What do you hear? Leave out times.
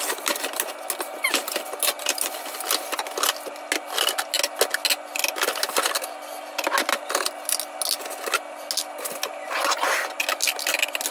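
Glass and plastic food storage containers and their snap-lock lids clicking and clacking against each other and the countertop as they are unpacked, with a cardboard box being handled and cut open with scissors. A steady hum runs underneath.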